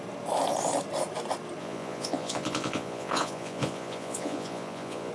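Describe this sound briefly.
Snow crab shells cracking and a plastic seafood-boil bag crinkling as the crab is broken apart by hand: scattered bursts of small clicks and crackles with quiet gaps.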